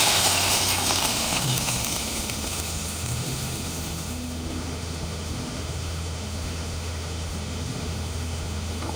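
Hot oil with fried onions poured onto a pot of thin rice-and-lentil khichuri, hissing loudly on contact and dying away over about four seconds. A wooden spatula then stirs the simmering pot faintly.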